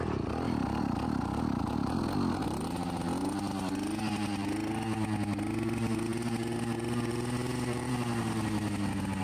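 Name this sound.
two-stroke engine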